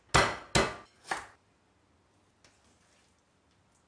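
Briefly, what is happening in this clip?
A stone pestle pounding green bird's eye chillies on a wooden chopping board.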